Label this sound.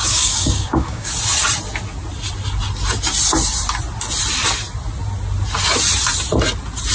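paper pages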